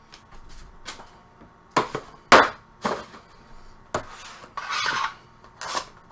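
Hands handling trading cards and a cardboard card box on a wooden tabletop: a string of irregular knocks and taps, the loudest a sharp knock about two and a half seconds in, with a brief scraping rub of cardboard on the table around four and a half seconds in.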